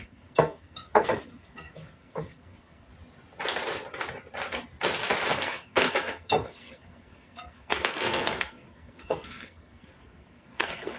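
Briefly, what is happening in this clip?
Plastic zip-top freezer bags crinkling and rustling as they are handled and filled with sliced onions.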